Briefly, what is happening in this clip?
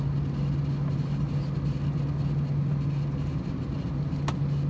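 Steady low hum inside an Airbus A319 passenger cabin as the jet pulls up to the gate.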